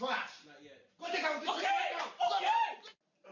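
A hand slap against a person, amid loud wordless shouting.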